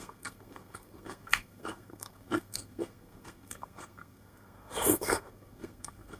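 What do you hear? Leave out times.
A person chewing a mouthful of rice and lentil dal eaten by hand, close to the microphone, with many short wet mouth clicks and crunches.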